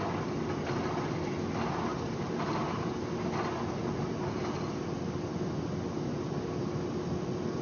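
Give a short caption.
Orbital coil wrapping machine running, its ring turning through a steel strand coil to wrap it in film, over a steady loud factory machinery din.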